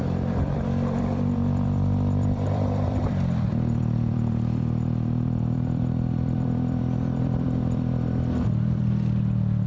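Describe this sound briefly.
Honda motorcycle with a loud modified exhaust, heard from the rider's seat while riding at low speed.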